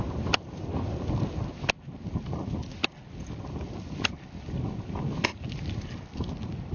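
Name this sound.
axe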